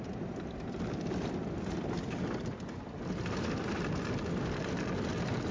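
A vehicle driving along a dirt road: a steady rumble of tyres and engine with many small clicks and rattles, getting louder about three seconds in.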